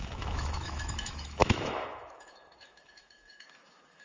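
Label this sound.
shotgun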